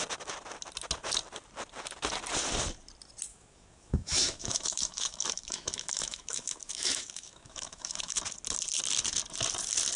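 Clear cellophane shrink-wrap being torn and peeled off a DVD case, crinkling in three spells with short pauses between them. A single sharp click comes about three and a half seconds in.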